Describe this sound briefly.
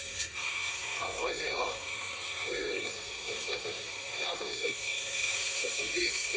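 A steady, loud hiss runs throughout, with indistinct voices talking off and on through the first two-thirds or so.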